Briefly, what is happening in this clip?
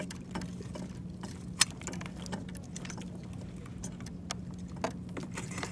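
Water sloshing and splashing around a kayak while a redfish is reeled in and landed.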